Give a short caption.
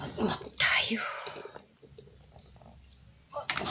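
Indistinct, unintelligible voice in short phrases.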